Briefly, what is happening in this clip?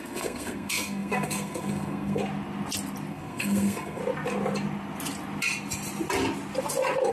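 Intermittent clinks and knocks of a cooking pot and utensils with small splashes of water, as washed pieces of green jackfruit are put into a pot of salted turmeric water to parboil.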